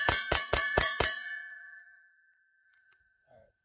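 Smith & Wesson M&P 2.0 Metal pistol fired in a fast string of about six shots, roughly a quarter second apart, with steel targets ringing as they are hit. The ringing fades out over the next two seconds.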